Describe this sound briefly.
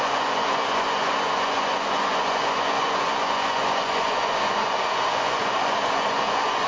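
A plunge router running with a dust-extractor hose attached.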